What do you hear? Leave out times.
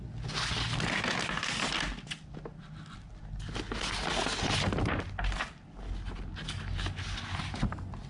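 Sheets of paper rustling and crinkling as a hand shuffles through and lifts a pile of loose documents.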